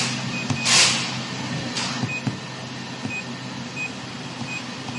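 Steady low hum of the fiber laser welding machine's cabinet running, with short faint beeps from its touchscreen keypad as digits are tapped in. A brief hiss about a second in is the loudest moment.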